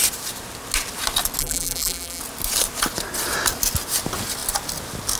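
Scattered light clicks and ticks of small metal parts being handled at a motorcycle's shift linkage, with one sharper click about half a second in.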